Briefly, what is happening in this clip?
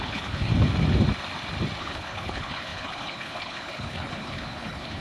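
Shallow river babbling over a stony bed, a steady rush of water.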